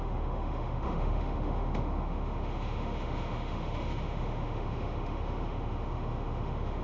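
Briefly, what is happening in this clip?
Heavy wrecker's diesel engine running steadily under load while its winches pull a rolled dump truck upright.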